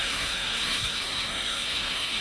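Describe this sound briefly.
Helicopter's turbine running on the ground: a steady hiss with a high, even whine and no change in pitch.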